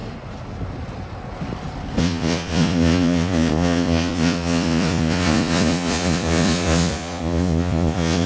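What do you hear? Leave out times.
Diesel locomotive pulling a train of tank cars past, its engine rumbling and the wheels clicking over the rail joints.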